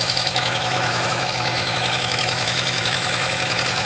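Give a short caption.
Scroll saw running and cutting through a thin strip of dark hardwood.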